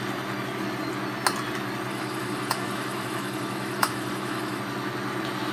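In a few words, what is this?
spoon and pan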